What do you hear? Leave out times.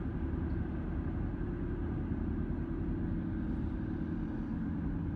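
Steady road noise inside a moving car's cabin: a low rumble of tyres and engine with a light hiss above it.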